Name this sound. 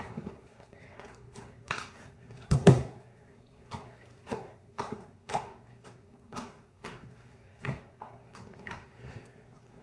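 slime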